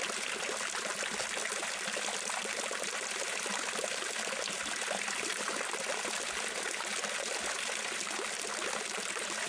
Water Stream - Small Fountain - Close Recording (loop)
Gear : Zoom H5